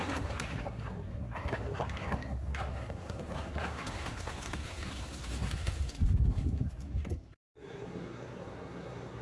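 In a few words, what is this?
dog splashing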